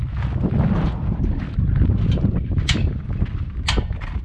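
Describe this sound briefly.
Wind buffeting the microphone of a handheld camera as an irregular low rumble.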